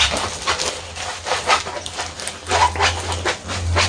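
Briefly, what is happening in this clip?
Plastic packaging of a diamond-painting kit being handled and opened: a quick, irregular run of short rustles and scrapes.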